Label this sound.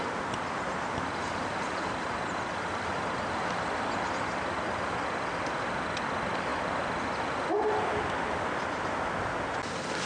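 dog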